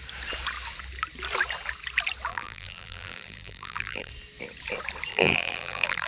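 Water splashing and dripping around a small boat as a fishing longline is handled and pulled along from the boat, with a steady high insect drone behind. One louder thump comes about five and a half seconds in.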